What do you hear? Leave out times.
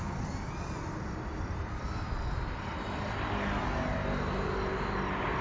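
Small FPV cinewhoop drone (GEPRC Cinelog 35) flying, its motors and propellers whining and changing pitch with the pilot's stick inputs.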